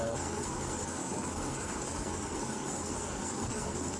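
Steady low background hum with hiss, with a short steady tone lasting about half a second at the very start and a single faint click about three and a half seconds in.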